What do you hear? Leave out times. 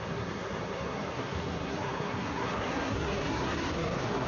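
Sea surf washing and breaking against the shore in slow surges, with wind buffeting the microphone.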